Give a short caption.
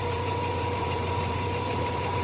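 Train wheels rolling on the rail, heard from beneath the coach's bogie: a steady, loud rumble and rush, with a faint whine that rises slowly in pitch as the train gathers speed.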